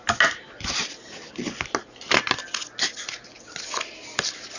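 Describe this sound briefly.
Trading cards and their plastic sleeve being handled and shuffled: a run of soft, irregular rustles, slides and crinkles.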